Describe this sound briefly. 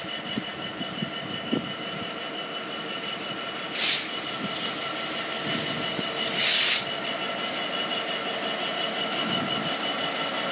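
DB Cargo Class 66 diesel locomotive hauling flat wagons past: the engine running steadily under the rumble and clatter of the wheels on the rails.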